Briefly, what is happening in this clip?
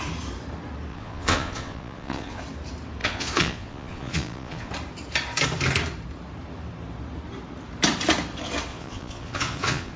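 Irregular clicks, clacks and knocks, some in quick little clusters, as art supplies and metal watercolour paint tins are handled and set down on a wooden tabletop.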